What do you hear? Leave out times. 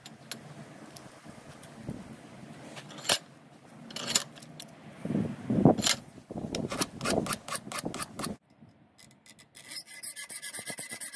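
A hand file rasping across a piece of spoon metal clamped in a vise, in uneven strokes. After a short pause, a hacksaw cuts through the spoon metal in quicker, regular strokes.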